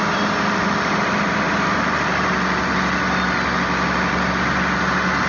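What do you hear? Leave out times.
Tractor engine running loudly and steadily, holding its front-end loader bucket raised.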